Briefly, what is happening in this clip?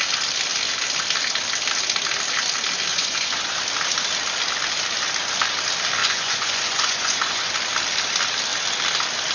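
Heavy rain falling steadily: an even hiss made of many close, fine drop impacts, with no thunder.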